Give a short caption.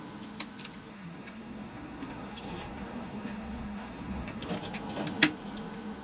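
Irregular sharp clicks and ticks of small pliers working chicken wire as its cut ends are bent over and crimped.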